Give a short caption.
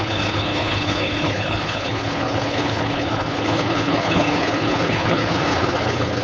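Two-stage snowblower's small gas engine running steadily under load as the machine, fitted with an upgraded impeller kit, cuts through and throws wet snow.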